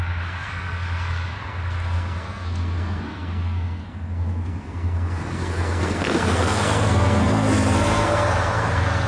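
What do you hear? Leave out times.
Steady low pulsing drone of two approaching EMD SD40-3 diesel locomotives, 16-cylinder two-stroke engines.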